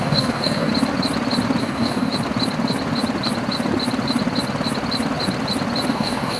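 Engine and rotor noise inside an aircraft filming from the air: a steady deep rumble with a fast, even pulsing hiss of about four to five beats a second. The rumble gets louder near the end.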